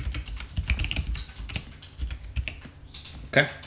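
Typing on a computer keyboard: a run of quick, irregular key clicks that stops about three seconds in.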